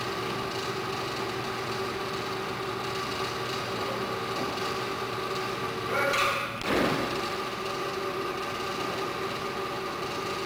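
Overhead crane hoists running with a steady electric whine while lifting and rolling over a yacht hull. About six and a half seconds in, a louder rising whine swells for about a second and fades.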